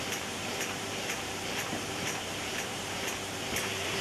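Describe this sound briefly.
Sheet-fed paper-folding machine running as it feeds printed book sheets off the stack.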